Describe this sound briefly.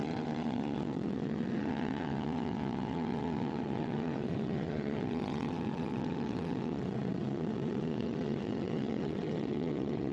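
Small single-cylinder motorcycle engine heard from on board while riding, pulling steadily with its pitch stepping at gear changes.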